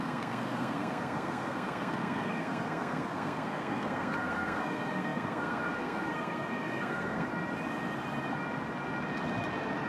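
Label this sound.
siren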